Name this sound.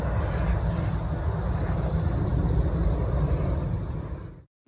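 airliner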